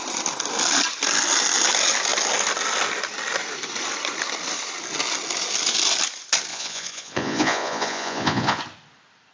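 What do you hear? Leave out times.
Skateboard wheels rolling on pavement, a rough steady noise.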